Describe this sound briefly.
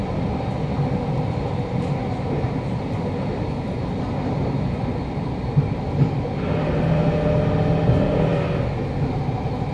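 Inside a Kawasaki Nippon Sharyo C751B metro car running at speed: continuous rumble of wheels on rail with the strong hum and vibration of the traction motors.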